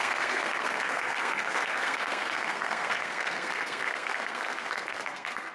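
Audience applauding. The clapping thins to scattered claps and dies away near the end.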